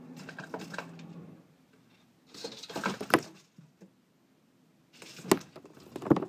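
Brown basilisk moving about in a terrarium: three bursts of crackling, clicking rustles with a few sharp clicks, over a low steady hum that stops about one and a half seconds in.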